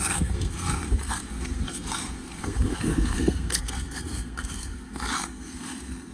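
Dry leaves and litter being scooped out of a concrete street gutter into a black plastic bin bag: the bag rustles and the debris crunches and scrapes in short bursts every second or so, over a low steady rumble.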